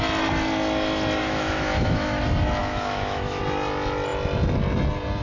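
52cc Taurus gas engine of a large radio-control aerobatic plane running in flight, a steady buzz whose pitch dips and then rises again as it flies past and changes throttle. The engine is running OK but needs its low end leaned out.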